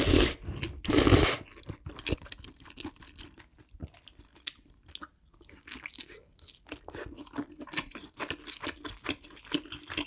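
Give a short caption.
Close-miked eating: steady chewing and crunching of kimchi stew.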